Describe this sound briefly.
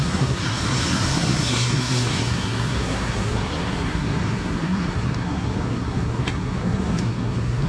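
Busy city road traffic: a steady rumble of vehicle engines and tyres, swelling a little as vehicles pass.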